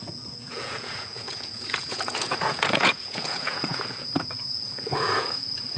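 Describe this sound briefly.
Insects calling in one steady, high, unbroken trill.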